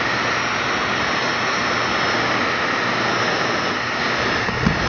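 Heat gun running steadily, a fan rush with a thin high whine, heating vinyl wrap film to set it on the grille trim; it cuts off near the end.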